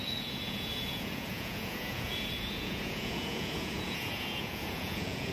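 Steady roadside traffic noise, with a few brief high-pitched squeals.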